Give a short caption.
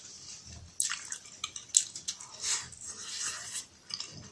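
Close-miked chewing as a person eats stir-fried potato and cabbage with rice: many short, soft wet mouth clicks and smacks at irregular intervals.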